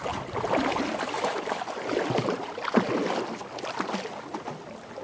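Water sloshing and splashing around a windsurf board as a person climbs onto it and stands up, in several surges a second or so long.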